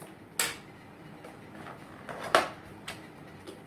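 Small cardboard box being opened by hand, its top seal worked open with a pen: two short scraping, tearing sounds, about half a second in and a louder one a little past halfway, with faint handling ticks between.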